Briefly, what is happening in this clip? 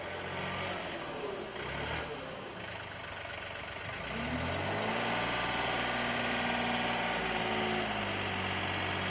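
Diesel engine of a 2013 Yanmar V3-6 compact wheel loader running.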